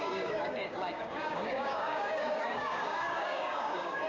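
Many voices talking at once, overlapping into a steady chatter at an even level.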